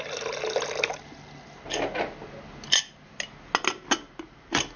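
Water pouring into an aluminium pressure cooker over soaked white beans, cutting off about a second in. Then a string of sharp metallic clanks and clicks as the aluminium lid is set on the cooker and closed by its handle.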